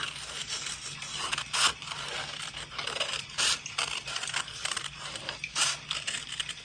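Scissors cutting through a sheet of thin paper: a few crisp snips about two seconds apart, with the paper rustling between them. Near the end, hands press and rub the cut paper down onto a journal page.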